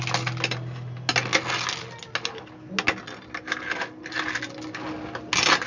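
Metal ladle stirring an aluminium pot of snails and vegetables in coconut milk: irregular clinks and scrapes of the ladle against the pot and the snail shells knocking together.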